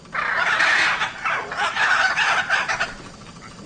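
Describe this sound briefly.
Hyacinth macaw calls: harsh, raspy squawks in quick runs, broken by short pauses.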